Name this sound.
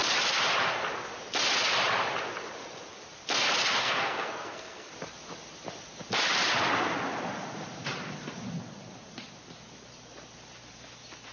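gunshot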